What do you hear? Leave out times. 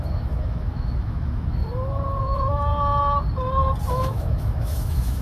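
Hen calling.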